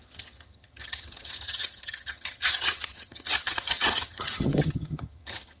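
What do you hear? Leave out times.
Foil wrappers of Topps baseball card packs being torn open and crinkled by hand, in repeated bursts of rustling.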